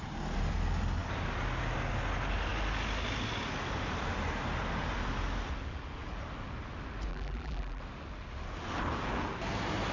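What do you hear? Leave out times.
Road traffic.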